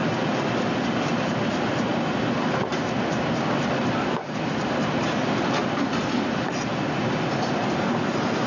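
Chef's knife slicing garlic cloves on a plastic cutting board: quick irregular taps of the blade on the board, a few a second, with a couple of heavier knocks, over a steady rushing background noise.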